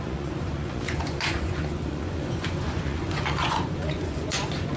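Short puffs of breath blown through a metal straw, pushing wet ink across a plastic sheet: one at about one and a half seconds in and a longer one near the end, then a sharp click. A steady low hum sits underneath.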